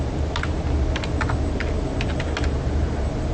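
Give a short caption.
Computer keyboard keys clicking as a short folder path is typed, in two short runs of keystrokes.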